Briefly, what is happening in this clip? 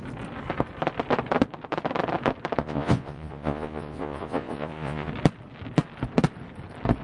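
Fireworks display: aerial shells bursting in a dense, irregular run of sharp bangs over a constant rush of noise.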